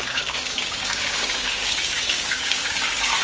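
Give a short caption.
Hot oil sizzling steadily with fine crackling as pieces of cooked goat meat fry briefly.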